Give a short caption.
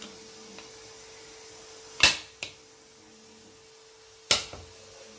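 Stainless-steel puttu maker cup knocking and clinking against a ceramic plate as it is handled and turned upside down to unmould steamed ragi puttu. A few light taps come first.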